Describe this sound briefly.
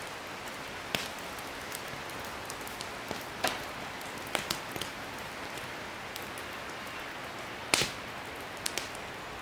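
Wood campfire crackling.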